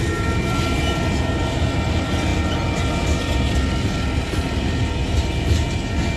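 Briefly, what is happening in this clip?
Union Pacific diesel locomotive passing close by.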